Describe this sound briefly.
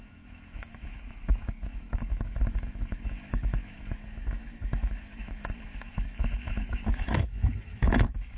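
Motorcycle ridden over a rough gravel track: the engine running under a constant, uneven low rumble from the jolting ride.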